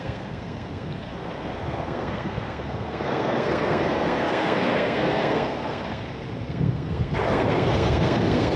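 Surf breaking on the beach: two waves wash in, the first about a third of the way through and the second, louder and starting suddenly, about three-quarters through.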